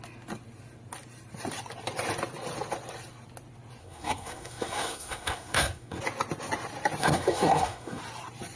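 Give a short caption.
Packaging being handled: plastic bags and tissue paper rustling and crinkling while a cardboard box and insert tray are moved about, with irregular sharp knocks and taps.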